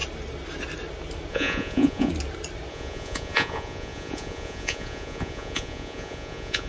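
Close-miked eating of a taco: scattered sharp mouth clicks and smacks while chewing, with a brief soft rustle about one and a half seconds in.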